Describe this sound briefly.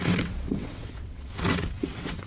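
Hands stretching and pressing soft fluffy slime, making irregular sticky clicks and small pops.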